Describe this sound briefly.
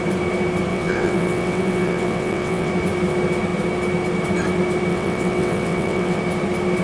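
Steady mechanical hum of room background noise with a low and a high constant tone, unchanging throughout; no distinct handling sounds from the clay work.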